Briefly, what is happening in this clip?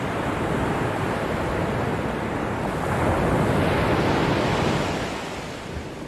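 Sea waves breaking and washing over a rocky shore.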